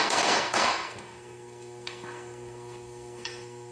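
Steel brake parts, a caliper and its bracket, clanking against each other and the rotor as they are handled: a quick run of four sharp metallic knocks with ringing in the first second, then a few lighter clicks and a short metallic ting.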